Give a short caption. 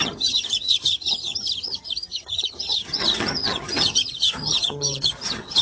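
A brood of 4-day-old chicks peeping high and rapidly without pause.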